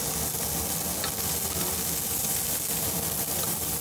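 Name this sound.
sizzling meat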